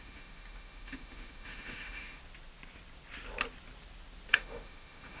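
Hobby knife blade lightly scoring thin vacuum-formed high-impact polystyrene: faint scratching with a few sharp ticks and clicks, the loudest a little past halfway.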